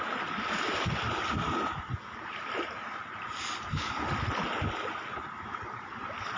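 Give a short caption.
Small waves lapping and washing up the shore.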